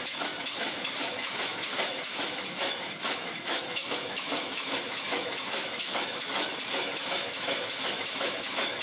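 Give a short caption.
Power hammer striking a red-hot Damascus billet with a steady, rapid series of blows, one evenly spaced strike after another.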